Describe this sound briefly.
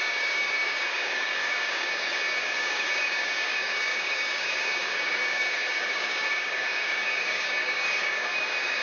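F-4EJ Phantom II's twin J79 turbojet engines idling: a steady high whine over a rushing hiss that stays unchanged throughout.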